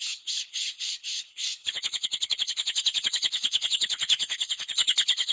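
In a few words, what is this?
bird call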